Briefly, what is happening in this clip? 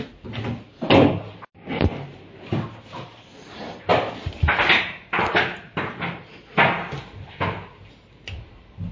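Irregular knocks, bumps and rustles of handling, with a few sharp clicks, as the phone is moved over and behind a washing machine. There is no steady motor or water sound.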